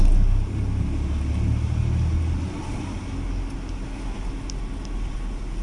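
Car engine running, heard from inside the cabin as a steady low rumble. It is loudest for the first moment and eases a little about halfway through.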